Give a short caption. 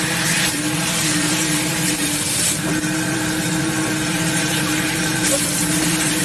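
Wet-extraction vacuum motor running with a steady hum while its clear upholstery nozzle is drawn along a fabric car seat.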